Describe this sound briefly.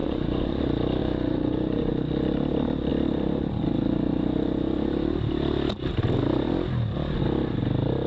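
Dirt bike engine running under way on a rough trail, heard from on the bike.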